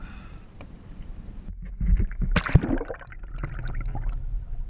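Water sloshing and gurgling around a kayak; a little past a third of the way in the sound abruptly turns muffled, a loud splash follows, then low underwater gurgling as heard from a submerged camera.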